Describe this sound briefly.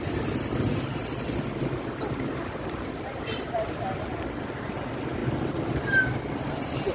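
Street traffic at close range.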